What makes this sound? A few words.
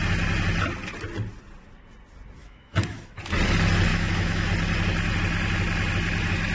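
sewing machine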